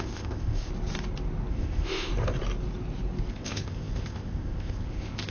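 Soft plastic rustling and scattered light clicks as a trading card is handled and slid into a plastic sleeve and rigid top loader, with one slightly fuller rustle a little past one and a half seconds in.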